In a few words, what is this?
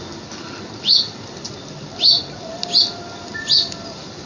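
songbird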